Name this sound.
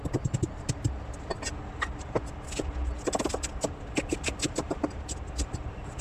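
cutting board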